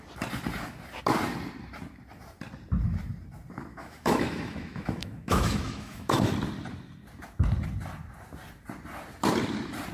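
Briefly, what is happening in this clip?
Tennis rally on an indoor clay court.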